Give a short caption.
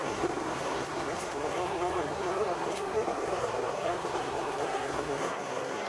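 An engine running at a steady idle.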